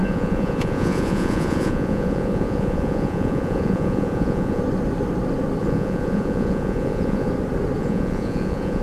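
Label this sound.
crossing bell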